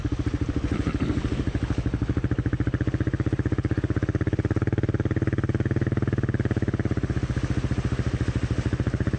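Kawasaki KLR650 single-cylinder engine running at low revs with a steady, even beat while the bike is pushed through a river crossing. Fast water rushes around it.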